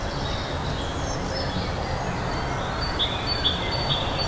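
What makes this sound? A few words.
songbird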